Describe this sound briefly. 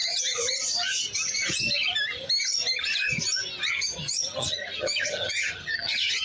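A flock of caged white zebra finches calling all at once, a dense chatter of short, overlapping chirps and beeps.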